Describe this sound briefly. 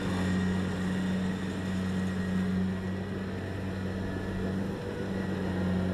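Kubota rice combine harvester's diesel engine running steadily under load while it cuts and threshes rice, with a thin steady whine above the low engine note.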